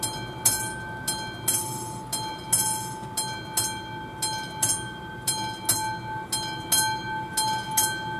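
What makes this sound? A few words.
crossing bell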